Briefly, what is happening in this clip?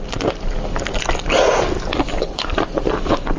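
Close-miked biting and chewing of shrimp and fish coated in chili sauce, a dense run of sharp clicks and crackles.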